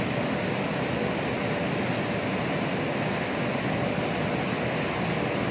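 Cashew-processing machinery running: a steady, even hiss with a faint hum underneath.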